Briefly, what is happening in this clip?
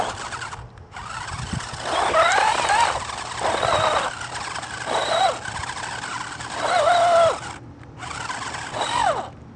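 Electric motors of two 1/16-scale RC cars whining in bursts, their pitch rising and falling as they are throttled, with tyres spinning and scrubbing on rough asphalt while the cars pull against each other on a chain.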